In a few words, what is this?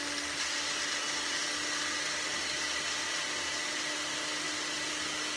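electric grinder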